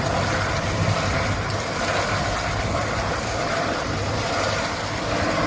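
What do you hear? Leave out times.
Potato chip seasoning machine running: its perforated stainless-steel drum rotating as the chips tumble through it, a steady hissing whir with a faint low hum.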